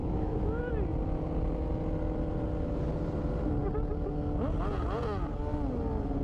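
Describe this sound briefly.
Kawasaki ZX-10R's inline-four engine running at a steady cruise, heard from the rider's seat with wind noise.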